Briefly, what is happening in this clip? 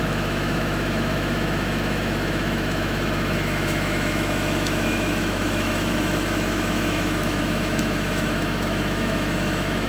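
Kubota L3301 tractor's three-cylinder diesel engine idling steadily.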